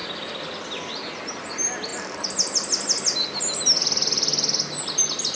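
A small songbird singing high, quick phrases: a run of repeated notes about halfway in, then a fast trill, then another run of repeated notes near the end, over a steady background hiss.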